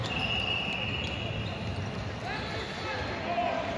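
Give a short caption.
Basketballs bouncing on the court during a game in a large, echoing gym hall, with short high squeaks coming and going, typical of sneakers on the court floor.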